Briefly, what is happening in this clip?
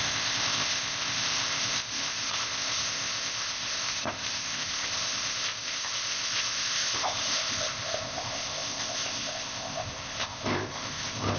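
Squid and sliced onion sizzling in a hot frying pan, a steady hiss.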